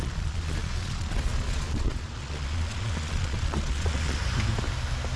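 Off-road vehicle engine running steadily at low speed, with knocks and jolts from the suspension and body as it rolls over a rutted snowy dirt trail; the loudest thump comes about two seconds in. Wind noise on the microphone throughout.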